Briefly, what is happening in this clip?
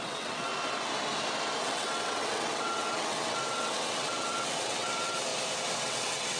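A 2005 Mack CXN613 tandem-axle day cab tractor's diesel engine running as the truck moves about.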